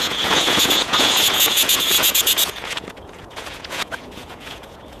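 Nylon shelter fabric rustling and crackling as it is handled and packed away, dense for about two and a half seconds, then a few light scattered clicks.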